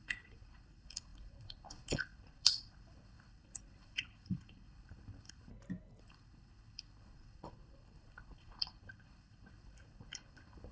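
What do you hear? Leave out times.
Close-miked eating sounds: sticky, wet squelches and clicks as bare fingers pull pieces of amala soaked in ewedu and bean soup, mixed with chewing.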